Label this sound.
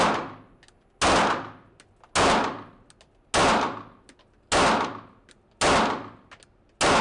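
pistol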